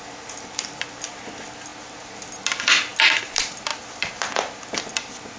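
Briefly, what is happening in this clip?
Light clicks and knocks from a cat playing with a TV antenna cable.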